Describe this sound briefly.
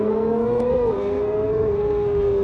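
Inline-four sport-bike engine under acceleration, its pitch climbing.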